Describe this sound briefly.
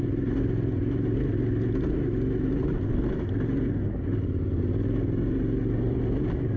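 Yamaha Ténéré 700's parallel-twin engine running steadily as the motorcycle is ridden along a rough dirt track, with occasional faint clicks over the engine.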